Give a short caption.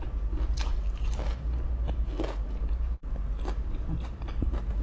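Close-miked chewing and crunching of broccoli florets, many small crisp crackles and bites in an uneven run, over a low steady hum.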